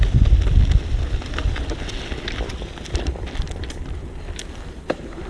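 Wind buffeting the microphone of a moving e-bike, loud at first and dying down, with scattered crackles and clicks of tyres rolling over a dirt and gravel trail.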